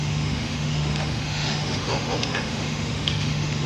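A steady low hum with faint room noise during a pause in talking, broken by a few small ticks.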